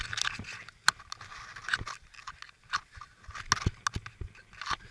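A runner crawling under a pickup truck on hands and knees, hands and body scraping and crunching over dirt and grit in irregular scuffs and knocks.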